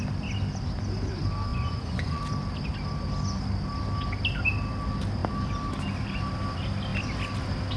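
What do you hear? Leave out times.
Outdoor night ambience: a steady low hum with a faint high steady whine and scattered short bird chirps.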